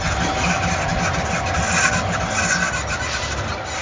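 Modified Anet A8 Plus 3D printer running mid-print: stepper motors whirring in shifting tones over a steady hum.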